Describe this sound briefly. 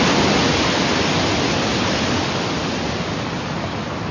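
Small sea waves breaking and washing up a pebble beach.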